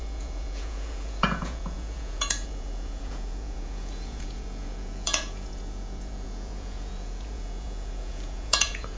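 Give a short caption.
Metal serving spoon and fork clinking against ceramic plates and serving dishes as food is served.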